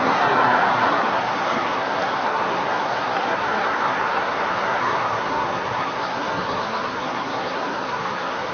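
Steady outdoor background noise with no clear single source, slowly easing over the stretch, and a short rapid run of high ticks, like a small bird's trill, about six seconds in.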